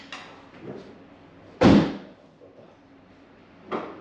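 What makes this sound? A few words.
engine crane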